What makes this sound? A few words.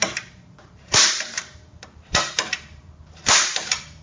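center punch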